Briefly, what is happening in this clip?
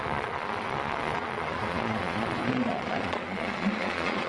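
Model train running on its track.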